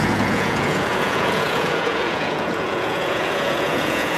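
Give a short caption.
A 7.5-inch-gauge ride-on miniature train running on its track.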